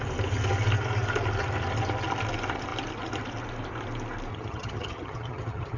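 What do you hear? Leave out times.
Lime-curdled milk poured from a steel vessel onto a cotton cloth strainer, the whey splashing and running through the cloth as the curds collect.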